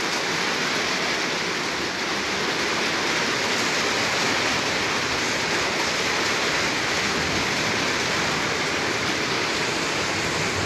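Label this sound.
rain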